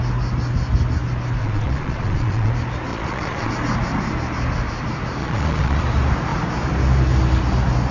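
Steady outdoor background noise: a constant low rumble under an even hiss, swelling slightly near the end.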